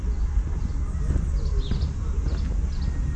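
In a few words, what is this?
footsteps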